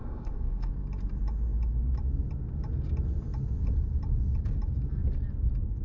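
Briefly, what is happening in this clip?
Car cabin noise while driving: steady low road and engine rumble, with the turn signal ticking at an even rate as the car turns.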